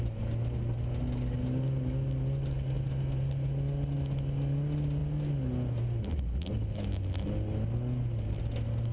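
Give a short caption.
VW Golf GTI rally car's engine, heard from inside the car, revving up and down with throttle and gear changes.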